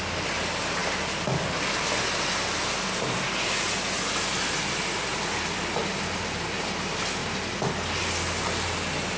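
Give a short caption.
Chicken pieces frying and sizzling in oil in a karahi over high heat while a spatula stirs them, with a few sharp knocks of the spatula against the pan.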